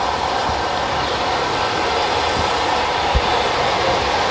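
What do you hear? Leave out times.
Train running in, headed by a Southern Railway Battle of Britain class 4-6-2 Pacific steam locomotive: a steady running noise with no clear beat.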